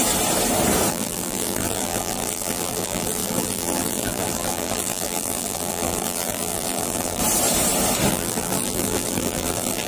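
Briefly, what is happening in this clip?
Goat meat and cauliflower stir-frying in a wok over a high gas flame: a steady hissing sizzle mixed with the rush of the burner, with a metal ladle scraping and knocking against the wok.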